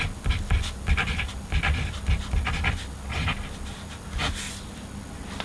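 Tip of an Edding white paint marker writing on black paper: a run of short, quick strokes as a word is lettered, easing off near the end.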